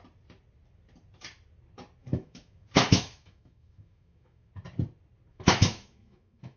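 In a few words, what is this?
nail gun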